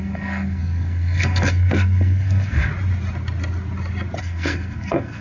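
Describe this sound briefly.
Wooden plank being handled: short knocks and rubbing of wood and fingers.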